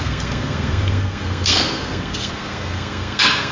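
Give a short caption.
Steel frame parts and locking-pliers clamps clanking and clicking as a frame horn is positioned and clamped onto a Model A Ford frame rail.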